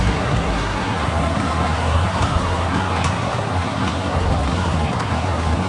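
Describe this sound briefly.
City road traffic heard from a moving bicycle: car engines and tyre noise passing close by.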